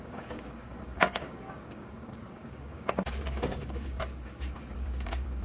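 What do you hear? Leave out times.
Scattered light clicks and taps from small plastic parts, epoxy tubes and a mixing stick handled on a tabletop, over a steady low hum.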